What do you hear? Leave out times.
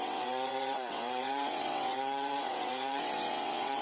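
Stihl 070 chainsaw, a big two-stroke, ripping a large log lengthwise into boards.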